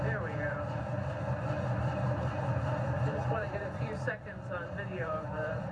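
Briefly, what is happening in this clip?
Modern marble saw running steadily as it cuts a marble block into slabs, water running over the cut; an even machine hum. Faint voices are heard in the background.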